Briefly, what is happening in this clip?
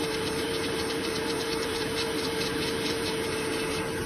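A steady machine hum with hiss.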